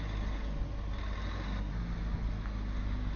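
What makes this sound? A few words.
truck engine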